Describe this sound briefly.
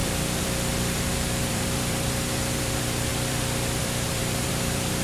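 Steady hiss with a low electrical hum and a faint steady tone, and no other sound: the background noise of a soundless old film transfer.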